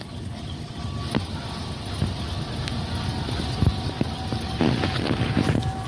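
Footsteps on asphalt and bumps from handling the recording phone, over a low steady rumble; the knocks come closer together in the last second or two.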